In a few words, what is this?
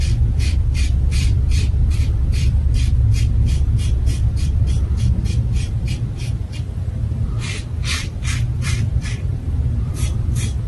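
safety razor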